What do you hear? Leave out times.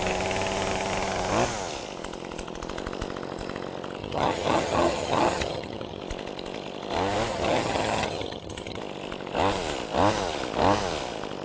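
Brand-new Echo CS2511T top-handle chainsaw's small two-stroke engine starting for the first time.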